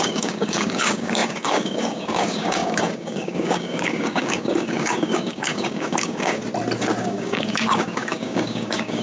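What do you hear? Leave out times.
A person chewing and biting raw salted snakehead fish up close, with many sharp wet mouth clicks and smacks.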